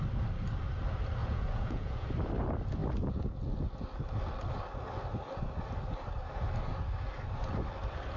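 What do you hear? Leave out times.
Wind buffeting a GoPro Hero 8 Black's microphone as a road bike rolls along at speed.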